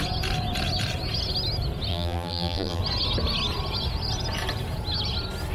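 Many small birds chirping and twittering in a dense, continuous chorus over a steady low rumble, with one sharp click about three seconds in.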